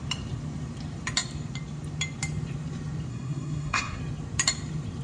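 Metal spoon clinking against a ceramic bowl and plate while ladling red wine reduction: about ten light, irregularly spaced clinks, some ringing briefly. A steady low hum runs underneath.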